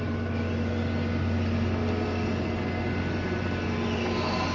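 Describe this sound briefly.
Diesel engine of a tracked excavator running steadily with a deep, even drone.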